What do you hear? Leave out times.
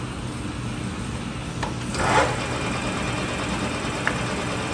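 Clausing Colchester 15-inch gap-bed lathe running under power, its spindle and geared headstock giving a steady hum. Scattered sharp clicks and clunks come as the carriage handwheel and feed levers are worked.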